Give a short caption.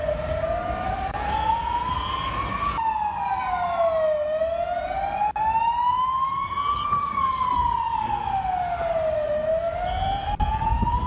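Emergency siren in a slow wail.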